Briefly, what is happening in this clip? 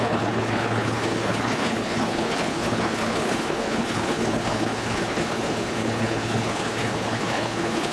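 New York City subway train standing at the platform with its equipment running: a steady low electrical hum with fainter overtones over a constant rumble and hiss.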